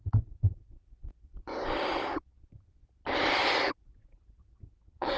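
Barn owls hissing: three drawn-out hisses, each about half a second long, with a couple of soft knocks from movement on the nest floor just before them.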